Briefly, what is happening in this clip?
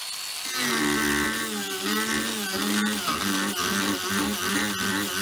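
Angle grinder fitted with a King Arthur's Tools 50 mm, 8-tooth mini chainsaw disc, running and carving into a block of wood.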